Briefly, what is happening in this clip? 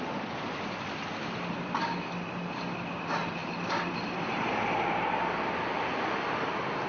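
City street traffic noise: vehicles running past.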